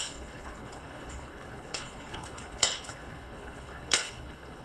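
A spoon knocking and scraping against a ceramic bowl as pieces of dried fish are pushed off into a clay pot of curry: four short, sharp clinks about a second apart.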